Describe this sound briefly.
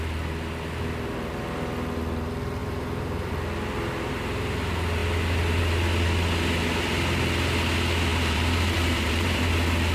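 Propeller engine of a Pelegrin Tarragon ultralight heard from inside the cockpit during aerobatics: a steady low drone with a hiss of rushing air.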